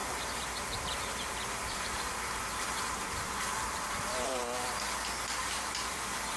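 Honeybee swarm buzzing steadily, with one bee passing close about four seconds in as a louder, wavering buzz. A few light ticks come near the end.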